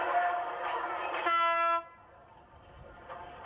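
Voices talking, then, a little under one and a half seconds in, one short horn toot, a single steady note of about half a second that cuts off abruptly.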